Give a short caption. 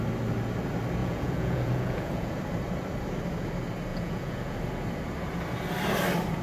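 Steady engine and tyre noise heard from inside a four-wheel drive's cabin while driving on beach sand.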